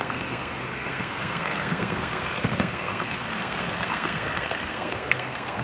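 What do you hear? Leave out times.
HO scale model steam locomotive and coaches running on the track.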